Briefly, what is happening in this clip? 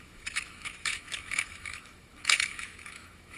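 Roller hockey play heard through a goalie's helmet-mounted GoPro: inline skate wheels rolling on a concrete rink, with scattered sharp clacks of sticks and puck.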